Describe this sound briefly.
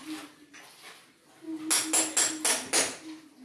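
Metal clattering and rapid tapping, in repeated short bursts, as metal parts and tools are handled.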